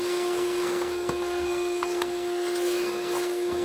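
Shop vacuum running with a steady, even hum as its hose sucks dust out of the inside of a wooden cabinet, with a few faint clicks along the way.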